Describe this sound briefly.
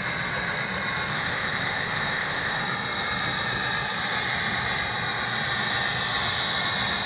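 HO-scale model diesel locomotive running along the track with a train of tank cars.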